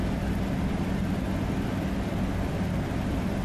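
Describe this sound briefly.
A steady mechanical drone with a low hum, unchanging in level.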